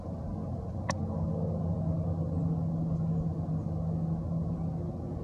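Steady low rumble of an engine running, with a constant hum, and one sharp click about a second in.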